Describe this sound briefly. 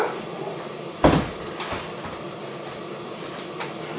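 A door being closed: a soft bump.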